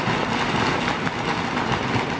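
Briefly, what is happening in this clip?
A long string of firecrackers going off in a rapid, continuous crackle of pops.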